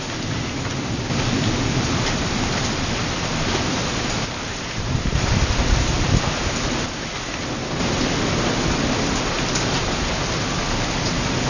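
Heavy rain falling steadily, with a low rumble of thunder that swells and fades about halfway through.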